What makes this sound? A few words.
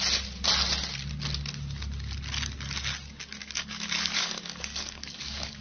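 plastic sheet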